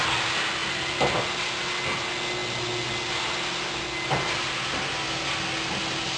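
Industrial robot cell running: a steady hissing machinery din with a constant hum, broken by two sharp knocks, about a second in and again past four seconds, as tooling in the cell closes or parts are set down.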